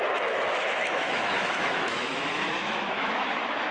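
Jet noise from USAF Thunderbirds F-16 fighters flying a display pass overhead: a loud, steady rush of sound.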